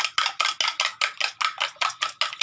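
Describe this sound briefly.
Egg being beaten with a metal spoon in a steel bowl.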